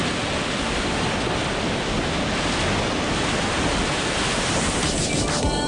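Steady rush of a swollen, muddy whitewater river's rapids, picked up by the kayak's on-board camera as it paddles through big breaking waves. About four and a half seconds in, a wave splashes over the camera and the hiss briefly dulls.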